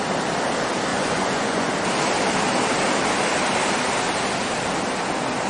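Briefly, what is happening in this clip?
Steady wash of breaking ocean surf, an even noise with no separate events.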